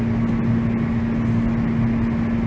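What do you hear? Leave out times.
A steady low hum with an even hiss beneath it, unchanging throughout: background machine or room noise.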